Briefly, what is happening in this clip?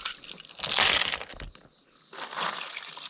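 Loud rustling and crumpling of large leaves and undergrowth in several stretches as snails are handled and wrapped in a leaf.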